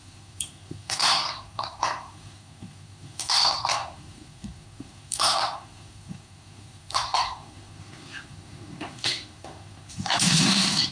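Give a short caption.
Montessori fraction-circle pieces being handled and fitted back into their frame insets.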